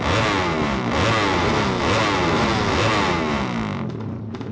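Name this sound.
motorcycle engine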